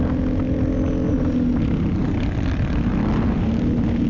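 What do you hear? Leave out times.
Kawasaki KFX700 ATV's V-twin engine running under throttle, its pitch rising and falling with the rider's throttle.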